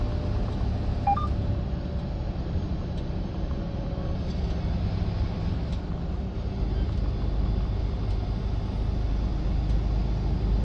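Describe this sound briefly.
Semi-truck running down the road.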